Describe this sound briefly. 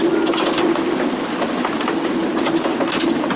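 A sailboat's hull and fittings creaking, clicking and knocking irregularly as the boat works in a storm, over a steady low hum.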